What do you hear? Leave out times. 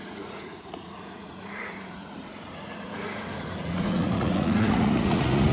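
Off-road pickup truck's engine working under load as it drives through deep mud toward and past the camera.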